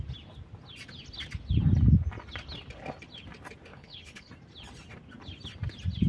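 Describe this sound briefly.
Small birds chirping in quick, repeated falling chirps.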